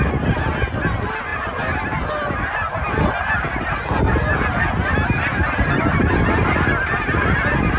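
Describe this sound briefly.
A large flock of waterfowl flying overhead, calling continuously in a dense, overlapping chorus of many birds.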